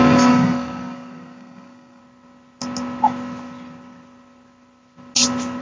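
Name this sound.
mouse click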